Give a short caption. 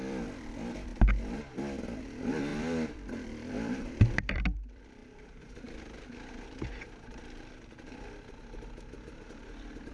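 Dirt bike engine revving up and down in short bursts as it is ridden over a rough woods trail, with clatter and knocks from the bike.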